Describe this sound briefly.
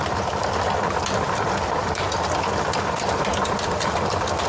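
Fire crackling: a steady hiss of burning with frequent small crackles and three sharper pops spread through.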